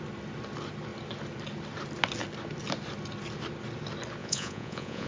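A person chewing a mouthful of chicken pot pie with a flaky crust, faint and close, with a few short sharp clicks over a low steady hum.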